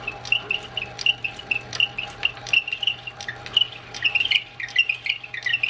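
Metal lathe turning down the hardened Morse taper shank of a drill bit, the cutting tool squealing against the steel in short, high squeaks a few times a second over the steady hum of the lathe.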